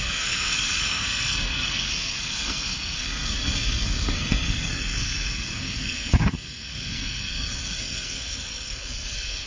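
Zipline trolley pulleys running along the steel cable with a steady whir, over wind rumble on the microphone. A sharp thump comes about six seconds in, and a few clicks near the end.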